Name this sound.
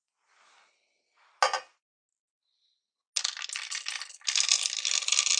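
chocolate chips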